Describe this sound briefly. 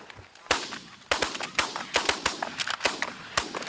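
Canada geese honking a few times as they come in, the honking thickening into a din.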